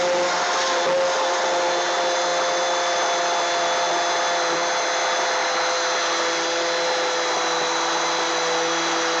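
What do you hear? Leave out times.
A few knocks.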